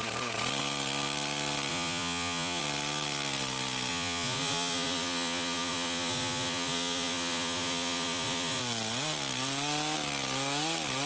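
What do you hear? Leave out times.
Stihl chainsaw cutting through a dense madrone hardwood log. The engine revs up and runs steadily under load.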